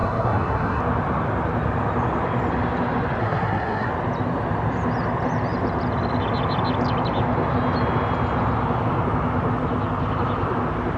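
Narrow-gauge steam locomotive Dolgoch working a passenger train, heard from a distance as a steady rush of sound. Small birds chirp briefly about halfway through.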